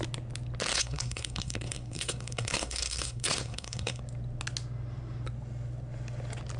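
Plastic wrapper of a chocolate snack cake being torn open and crinkled by hand: a run of sharp crackles for about four seconds, then only faint rustling.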